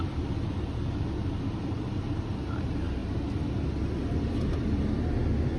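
Steady low rumble of a car on the move, heard from inside the cabin: engine and road noise.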